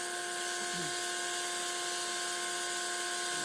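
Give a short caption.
Grizzly G0704 CNC mill running, its spindle-driven end mill cutting a Delrin sheet: a steady machine whine made of several held tones over a constant hiss.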